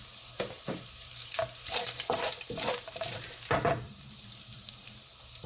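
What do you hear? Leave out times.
Diced bacon sizzling in a hot non-stick frying pan.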